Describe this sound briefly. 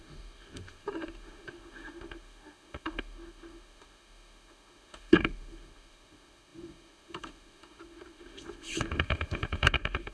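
Striped bass being reeled in and landed from a plastic kayak: a spinning reel turns, with sharp knocks against the hull.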